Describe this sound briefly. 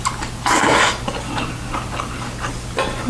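Eating sounds: two short slurping sips of stew broth from a bowl, with a brief hummed "mm" between them. Later come faint clicks of dishes and a small bottle being handled on the table.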